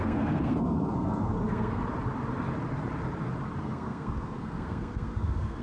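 Low rumble of a vehicle going by, loudest at the start and fading away.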